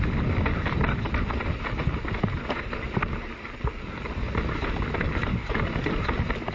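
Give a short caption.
A mountain bike descending a dirt trail at race speed: wind buffeting the camera microphone over the tyres rumbling on the dirt and a constant clatter of the bike rattling over bumps.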